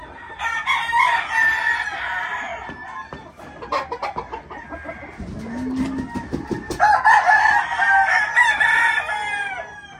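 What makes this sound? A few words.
rooster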